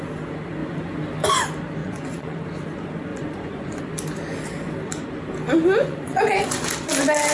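Crushed dry ramen noodles rattling as the snack bag is shaken to mix in the seasoning powder, a dense rapid rattle that starts near the end and grows louder. Before it there are only a few short wordless vocal sounds over a quiet room.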